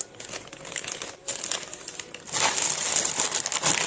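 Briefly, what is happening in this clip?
Thin white plastic packaging bag being crumpled and pulled open by hand: dense, irregular crinkling.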